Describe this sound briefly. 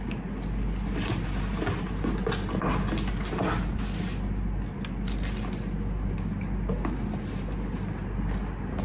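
Indoor room tone with a low steady hum and a few light clicks and taps of small objects being handled.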